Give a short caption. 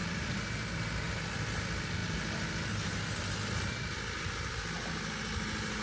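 Concrete pump's engine running steadily.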